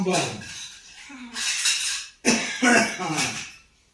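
Voices speaking: a call of "hello" and more talk, with a short noisy, cough-like burst about halfway through.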